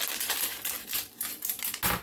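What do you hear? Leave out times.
A paper Bisquick mix pouch crinkling and rustling as it is handled, opened and emptied into a glass bowl: a quiet start.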